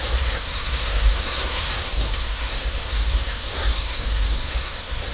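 Steady hiss over a low hum, even throughout, with no distinct events.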